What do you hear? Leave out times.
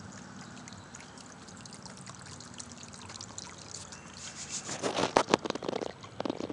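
Water trickling and bubbling from a glazed ceramic urn fountain over a steady low hum.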